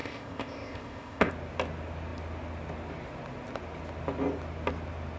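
A plastic toy figure handled on a tabletop while a small towel is rubbed through spilled liquid: soft rubbing and a few light taps, the clearest about one and one and a half seconds in, over a steady low hum.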